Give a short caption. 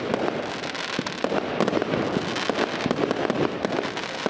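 Aerial fireworks display.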